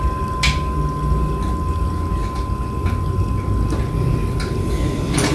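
A few faint, scattered metal clicks as a steel wing nut is turned by hand onto a bolt of a mezzotint rocker's clamp, over a low steady hum and a faint steady high tone.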